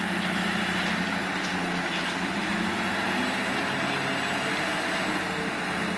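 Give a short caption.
Grapple yarder's diesel engine running, its pitch stepping up and down as the machine works.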